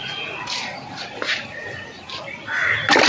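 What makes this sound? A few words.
crow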